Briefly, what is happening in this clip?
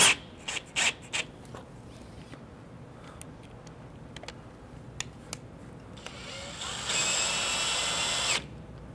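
Cordless drill/driver driving a washer-head screw through a vinyl soft-top stay pad into the top's bow. A few handling clicks and rustles come first.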